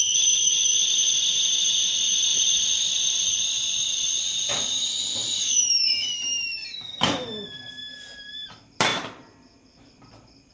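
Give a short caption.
Stainless-steel stovetop kettle whistling at the boil.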